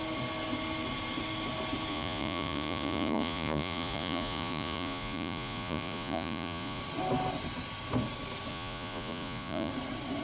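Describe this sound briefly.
Ultimaker 2+ 3D printer at work: its stepper motors hum in steady tones that break off and change pitch as the print head moves, over a constant higher whine.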